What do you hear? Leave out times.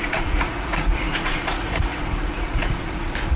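Small screwdriver clicking and ticking against the screws and plastic bottom case of a laptop as the screws are undone.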